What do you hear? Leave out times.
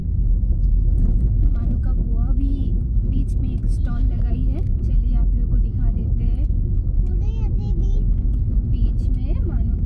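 Steady low rumble of a car driving on a road, heard from inside the cabin.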